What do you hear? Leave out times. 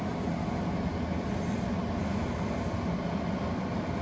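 A steady low hum with a faint hiss above it, with no breaks or changes.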